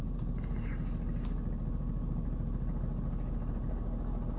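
Helicopter hovering low, its rotor and engine giving a steady low drone, heard from inside a car.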